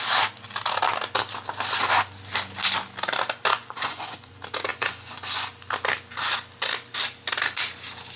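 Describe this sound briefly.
Scissors cutting a sheet of printer paper into strips along its folds: an uneven run of many quick snips as the blades close through the paper.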